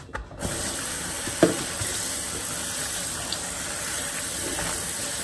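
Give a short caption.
Knocks and clatters of dishware in a stainless steel kitchen sink.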